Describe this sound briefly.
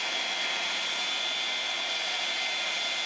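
Boeing 727's Pratt & Whitney JT8D jet engines idling with a steady high whine and rush of air.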